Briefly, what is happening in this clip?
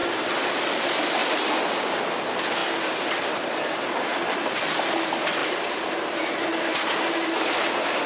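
Freight train of autorack cars rolling past across a bridge: a steady rumble with repeated clacking of wheels over rail joints.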